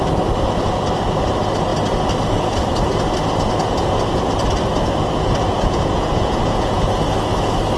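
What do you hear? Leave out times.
Road and drivetrain noise heard from beneath a 1995 Jeep Wrangler YJ with a GM Corporate 14-bolt rear axle as it drives on pavement.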